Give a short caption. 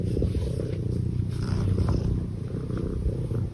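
Tabby cat purring steadily while being stroked, with faint rustles of the hand moving over its fur.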